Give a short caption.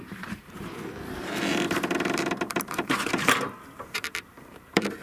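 Car hood being unlatched and lifted.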